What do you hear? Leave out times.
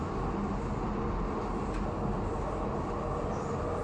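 Docklands Light Railway train accelerating away from a station and running on through a tunnel, heard from inside the carriage.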